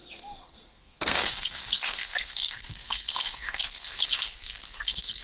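Slices of sucuk sizzling and spattering in oil in a steel pot over a split-log stove, cutting in suddenly about half a second in. Before that there are only a few faint bird chirps.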